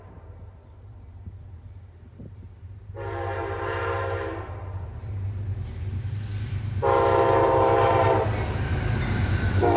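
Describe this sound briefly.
Amtrak Empire Service passenger train's locomotive horn sounding four chord blasts as the train approaches, the last one the longest. Under the horn, the low rumble of the diesel locomotive and the rush of the train grow louder until it passes.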